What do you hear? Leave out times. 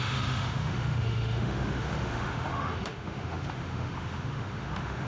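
Steady traffic and vehicle engine noise, opened by a brief burst of TV-static sound with a beep.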